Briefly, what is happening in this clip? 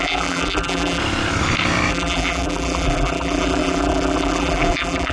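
Honda TRX400EX quad's single-cylinder four-stroke engine running under throttle while riding, its pitch rising and falling with the throttle, with frequent sharp clicks and rattles over the ruts.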